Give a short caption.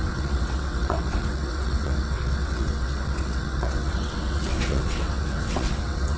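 Wooden spoon stirring a thick pork-blood stew (dinuguan) in a stainless steel pot, with a few light knocks of the spoon against the pot. The stew is stirred without stopping so the blood thickens without curdling. A steady low hum lies under it.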